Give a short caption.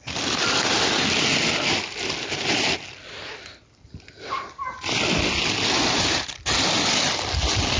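Plastic bag rustling and crinkling as it is handled, in two long stretches.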